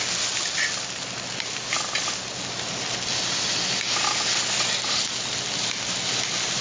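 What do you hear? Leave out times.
Beef sizzling on a hot grill, a steady frying hiss with scattered sharp clicks.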